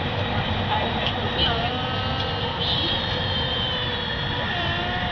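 Light-rail train running along the track, heard from inside the car: a steady running rumble with a faint constant hum, and a few faint higher tones rising and falling in the middle.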